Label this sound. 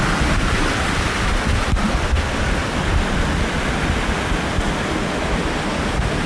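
stream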